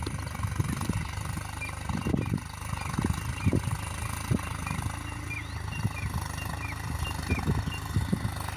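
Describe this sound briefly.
Tractor engine running steadily as it pulls a plough between cotton rows, under irregular low rumbling thumps.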